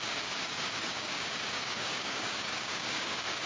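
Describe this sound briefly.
Water spilling over the weir gates of a fish passage and pouring into a churning pool below, making a steady rushing.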